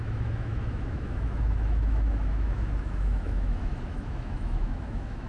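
Low, steady rumble of passing vehicles in city traffic, swelling about one and a half seconds in and then easing off.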